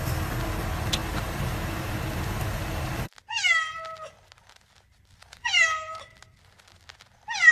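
A steady low rumble for about four seconds cuts off abruptly. Then a domestic cat meows three times, about two seconds apart, each call falling in pitch, and a fourth meow begins at the very end.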